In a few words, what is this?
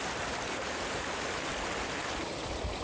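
stream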